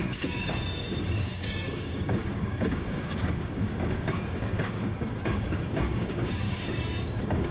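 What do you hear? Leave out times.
Tank cars of an oil train rolling past.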